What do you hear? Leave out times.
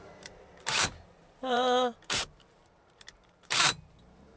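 Cordless drill-driver running in short bursts.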